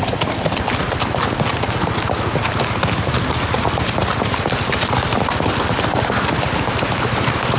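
Horses' hooves clip-clopping on a hard-packed dirt road in an uneven patter of sharp clicks.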